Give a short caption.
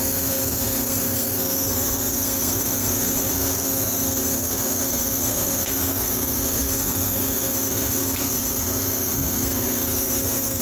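Steady hum with a high hiss from a Walter Surfox 305 electrochemical weld-cleaning unit running while its wand works electrolyte over stainless-steel welds.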